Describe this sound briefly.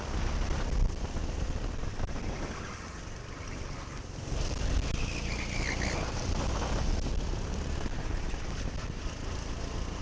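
Kart running at racing speed, its engine noise mixed with heavy wind buffeting on the onboard microphone.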